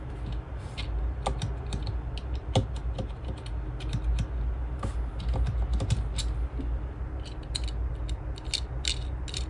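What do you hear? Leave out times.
Handling noise from a small die-cast Tomica toy car: scattered sharp clicks and taps of the metal car and its plastic wheels against fingers and the wooden tabletop.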